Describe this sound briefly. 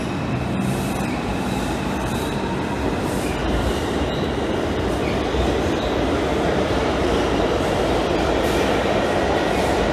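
Bombardier R142 subway train pulling out of an underground station: loud, steady running noise of wheels on rail and motors.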